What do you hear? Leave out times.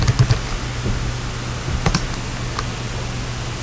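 Typing on a computer keyboard.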